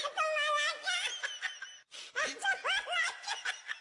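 A person laughing hard in high-pitched, wavering bursts. The laughter breaks off about halfway, then starts again, rising in pitch, and fades near the end.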